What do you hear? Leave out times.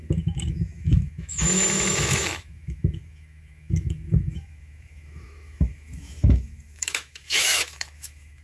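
Cordless drill drilling out a lead plug in a Weber IDA carburetor body, in short runs.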